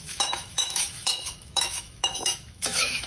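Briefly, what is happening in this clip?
Metal spoon scraping and tapping against metal pans while emptying a small pan of hot oil tempering onto poha chivda.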